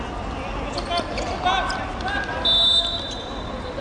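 A short, steady blast on a referee's whistle about three quarters of the way in, the loudest sound, with players' brief shouts before it on the football pitch.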